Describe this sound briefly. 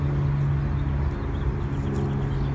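A steady low mechanical hum, like a motor or engine running in the background.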